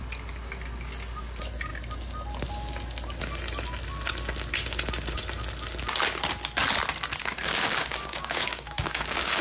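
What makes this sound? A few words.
frying food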